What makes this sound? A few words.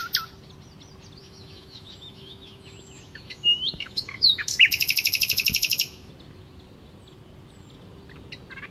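bird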